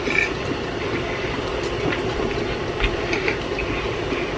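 A steady background hum, with a few faint light clicks of cutlery and dishes.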